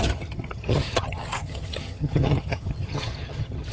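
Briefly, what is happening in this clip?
A person chewing crunchy food close to the microphone: irregular crunches and wet mouth clicks.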